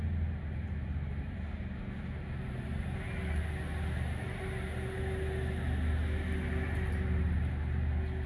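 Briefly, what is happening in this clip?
Street traffic: a steady low engine rumble from road vehicles.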